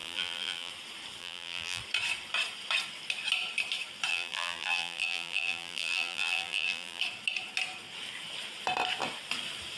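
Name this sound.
frying food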